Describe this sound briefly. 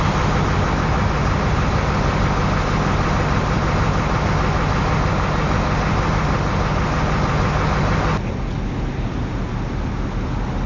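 Steady hum of an idling vehicle engine over road traffic noise.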